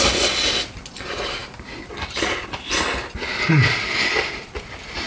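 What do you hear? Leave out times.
A person slurping instant ramen noodles off chopsticks: several separate long, hissy slurps in turn.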